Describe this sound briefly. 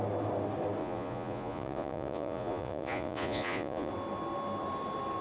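Cab interior noise of an NS Sprinter Lighttrain (SLT) electric train running over the switches of a station throat.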